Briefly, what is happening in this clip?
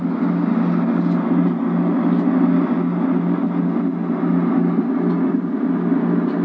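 Tow boat's inboard/outboard motor running steadily at speed, a constant low drone with a fast even pulse, heard as played back through a TV speaker.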